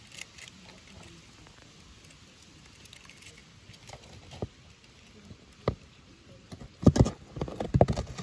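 A clear plastic tub knocking and scraping against the stones of a shallow stream: two single taps, then a quick run of loud knocks lasting about two seconds near the end.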